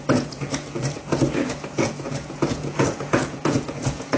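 Cleaver chopping peeled raw shrimp into a mince on a cutting board: a steady run of short knocks, about three a second.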